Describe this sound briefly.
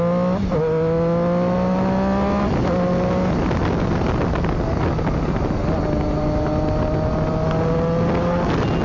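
Triumph Daytona 675's inline three-cylinder engine pulling hard through the gears.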